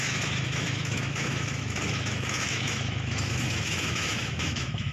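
Motorcycle engine running steadily at low speed while the bike rides along, under a rushing hiss that swells and fades about once a second.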